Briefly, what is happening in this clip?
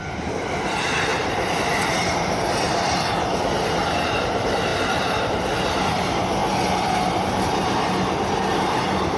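A JR Saikyo Line E233-series electric commuter train passes close by over the level crossing.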